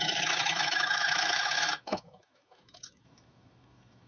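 Hand file rasping across the edge of a thin steel hinge blank held in a bench vise, refining its shape. The filing stops about halfway through, followed by a faint click.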